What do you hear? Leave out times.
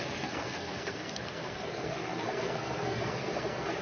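A small mountain creek running over rocks: a steady rush of water.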